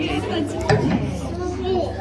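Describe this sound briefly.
Indistinct voices of several people talking at once in a busy room, over a steady low hum.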